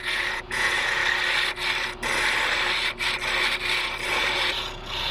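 Wood lathe spinning a small wooden blank while a hand-held chisel cuts along it: a steady scraping hiss of the blade peeling off shavings, broken by short gaps every second or so as the tool eases off. A low steady hum runs underneath.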